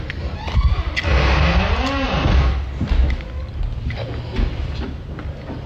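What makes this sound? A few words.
phone handling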